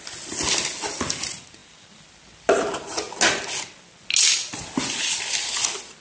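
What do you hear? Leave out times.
Cardboard shipping box being torn open by hand: irregular tearing, rustling and scraping of cardboard and packing tape.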